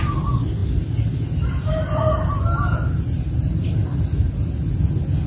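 Bird calls, a short one at the start, a longer one about two seconds in and a brief one near the end, over a steady low rumble.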